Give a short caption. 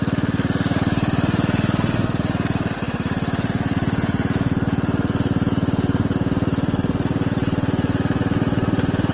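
Motorcycle engine running at a steady cruise along a dirt track.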